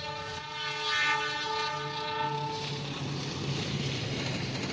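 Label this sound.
passenger train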